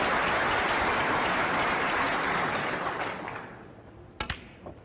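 Audience applause that dies away about three and a half seconds in. Then a sharp click of a snooker cue striking the cue ball, followed by a few fainter clicks of the balls.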